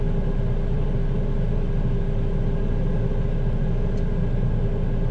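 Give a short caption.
JCB telehandler's diesel engine idling steadily, heard inside the cab, with a constant hum running underneath.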